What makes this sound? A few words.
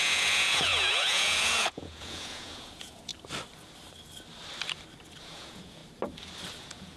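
drill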